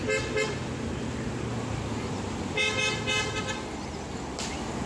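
A vehicle horn beeping in short toots: three quick beeps at the start and a faster run of about five beeps about three seconds in. They sound over a steady low hum and noise, with a single sharp knock near the end.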